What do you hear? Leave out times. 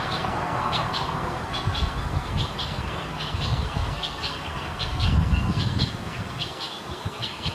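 Great egret nestlings giving short, rapidly repeated high calls.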